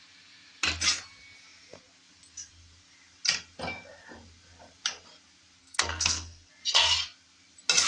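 A spoon scraping and clinking against a metal kadhai as chopped tomatoes are stirred, in about eight uneven strokes.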